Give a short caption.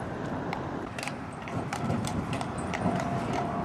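Hooves of a draught horse clip-clopping on the road as it hauls a horse tram: irregular sharp knocks over steady street noise.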